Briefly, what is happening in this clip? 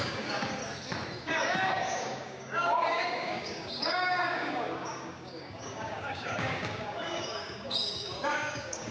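Basketball game in a gym: the ball bouncing sharply and often on the hardwood floor, mixed with players' voices and calls, all echoing in the large hall.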